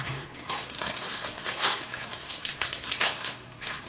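Foil wrapper of a Panini Mosaic trading-card pack crinkling and crackling as hands handle it, in quick irregular crackles with the sharpest one a little under two seconds in.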